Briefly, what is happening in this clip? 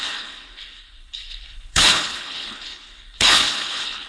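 Twelve pistol shots from a 9mm Glock 43 subcompact, each ringing and echoing away.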